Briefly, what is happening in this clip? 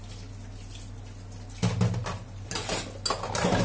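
Dishes being washed in a stainless steel sink: scattered clinks and knocks of plastic bowls and utensils against each other and the sink.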